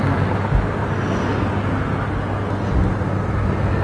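Steady background noise with a low, even hum and no distinct events.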